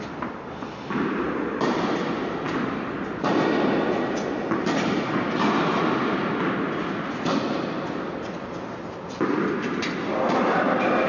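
Tennis rally: rackets striking the ball and the ball bouncing on the court. There is a sharp hit about every one to two seconds, each ringing on in the echo of a large indoor tennis hall.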